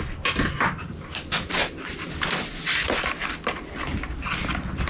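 Scattered light clicks and knocks of tools being handled and picked up at a workbench, with no motor running.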